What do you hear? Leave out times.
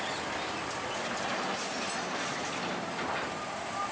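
Hino Ranger diesel tractor unit with a loaded flatbed semi-trailer passing close by at low speed, its engine and tyres making a loud steady rush.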